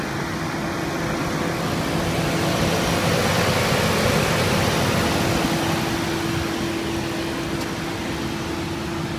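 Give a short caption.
Ford Crown Victoria's 4.6-litre V8 idling with the hood open.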